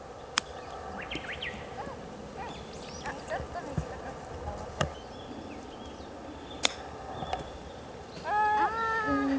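Sharp clicks of a sand wedge striking a golf ball on a chip shot, one about half a second in and two more later, over faint chirping birds. Near the end, the loudest sound is a high, drawn-out call held for about a second.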